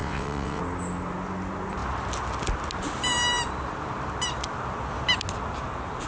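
A squeaky rubber toy ball squeaks three times: one held squeak of about half a second, then two short ones about a second apart, with a few light clicks just before. Under it, a faint low drone fades out early on.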